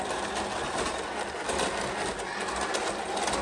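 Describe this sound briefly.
Motorized toy train running steadily around a plastic track, its small electric motor whirring with a fine rattle from the wheels on the track.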